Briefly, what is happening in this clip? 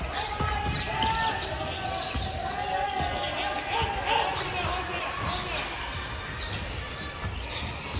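Basketball game in a gym: the ball bouncing on the hardwood court amid short knocks and impacts, with players and the bench calling out throughout.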